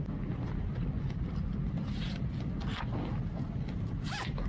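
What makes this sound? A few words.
zipper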